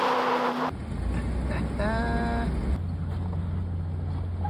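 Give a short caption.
Car engine running with a steady hum and road noise.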